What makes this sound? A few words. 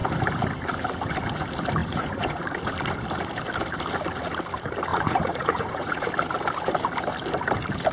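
water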